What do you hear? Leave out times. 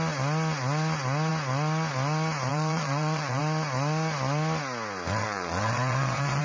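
Stihl MS 382 two-stroke chainsaw at full throttle cutting through a large log.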